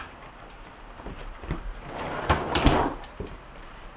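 Refrigerator bottom-freezer drawer sliding shut on its rails, a rush of sliding noise ending in a couple of knocks about two and a half to three seconds in. The drawer is being closed to check that it slides freely with its door refitted.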